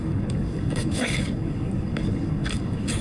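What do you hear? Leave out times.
Plastic fork clicking and scraping against a plate while pulling apart a cooked chicken wing.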